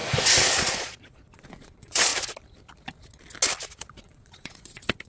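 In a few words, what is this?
quenching ingot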